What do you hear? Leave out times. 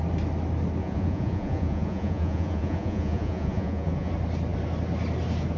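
Boat engine running steadily under way, a constant low hum with a steady wash of noise over it.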